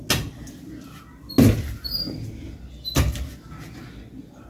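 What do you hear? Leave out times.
Hoe blade striking and chopping into dry red soil while a planting hole is dug.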